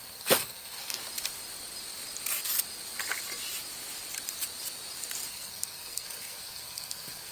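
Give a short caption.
Scattered snips, clicks and rustles of carrots and their leafy tops being trimmed by hand and tossed into a basket.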